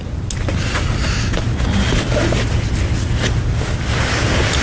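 Gloved hands handling fishing line and tackle while re-rigging with a heavier jig: rustling of gloves and jacket and scattered small clicks, with one sharp click about half a second in.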